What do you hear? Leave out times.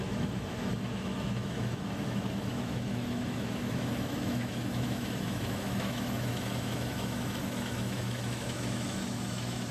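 A column of main battle tanks driving past, their engines running loudly and steadily with a deep rumble.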